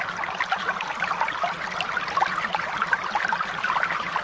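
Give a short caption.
Steady sound of running, trickling water.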